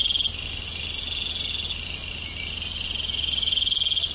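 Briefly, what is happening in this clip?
Night-time woodland sounds.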